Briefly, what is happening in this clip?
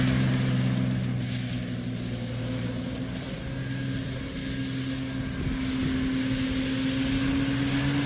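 Ram 2500 pickup's diesel engine revving as the truck is driven in circles.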